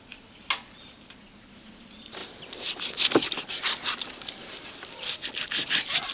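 Knife cutting and scraping raw beef off a whole bull leg bone: a quick run of scrapes and rips that starts about two and a half seconds in, after a single click. A chicken clucks in the background.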